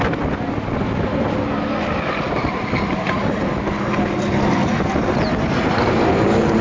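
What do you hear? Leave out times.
Race car engines running hard as several sports and GT cars pass one after another through a corner. Engine pitch steps up and down repeatedly as they brake, change gear and accelerate.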